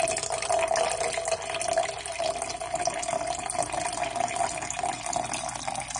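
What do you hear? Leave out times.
A stream of dark liquid pouring into a stainless steel tumbler, splashing steadily as the tumbler fills.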